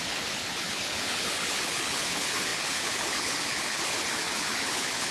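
Water pouring over a stepped waterfall, a steady rushing that grows louder about one and a half seconds in.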